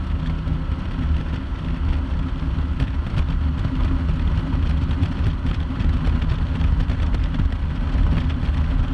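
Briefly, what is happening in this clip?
Kawasaki Vulcan 900 LT's V-twin engine running steadily at highway cruising speed, mixed with constant wind rush and road noise.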